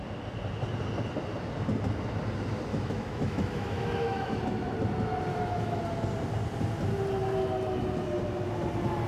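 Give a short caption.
A JR West 207 series DC electric commuter train passing close by.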